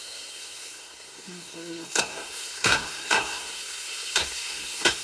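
Mutton pieces frying in hot oil in a stainless steel pot with a steady sizzle, stirred with a wooden spatula. In the second half about six sharp clacks of utensils knocking against the pot as powdered spices go in.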